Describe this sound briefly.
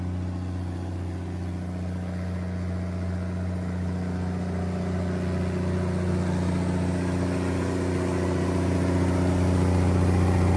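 Cummins QSX15 15-litre inline-six diesel engine of a 500 kW generator set running steadily at constant speed, together with its engine-driven radiator fan.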